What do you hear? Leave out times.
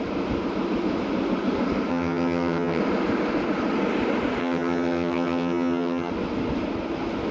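A GoldenPass Line train running along the track with a steady rumble of wheels on rails.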